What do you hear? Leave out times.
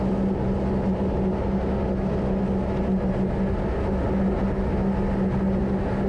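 Boat's outboard motor running steadily under way, a constant drone with one strong low tone, with wind noise on the microphone.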